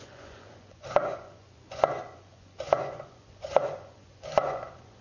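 A kitchen knife slices a small cucumber into sticks on a wooden cutting board. There are six even strokes, a little under one a second, starting about a second in. Each is a short slicing sound ending in a sharp tap of the blade on the board.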